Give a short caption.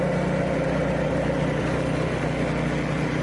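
Small engine-driven stationary thresher running steadily while dried soybean plants are fed in for threshing.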